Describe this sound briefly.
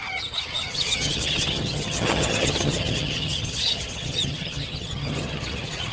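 Budgerigars chattering, a continuous dense twittering of high chirps.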